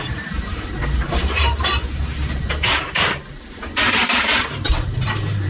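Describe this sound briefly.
Hard objects clinking and scraping in short, irregular strokes.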